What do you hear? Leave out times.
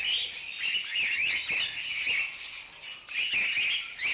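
Budgerigars chirping continuously in dense, overlapping calls.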